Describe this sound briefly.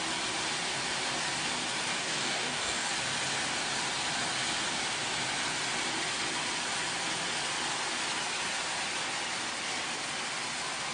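Battery-recycling plant machinery running.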